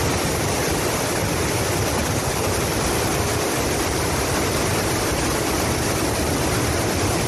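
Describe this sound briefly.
Twin waterfalls pouring into a plunge pool.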